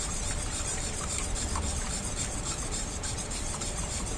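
Wire whisk beating raw eggs in a bowl: a steady, quick scraping and swishing as the wires strike the bowl.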